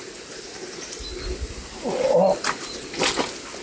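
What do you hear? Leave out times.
Knocks from stones and debris being pulled out of a muddy drainage trench and dropped.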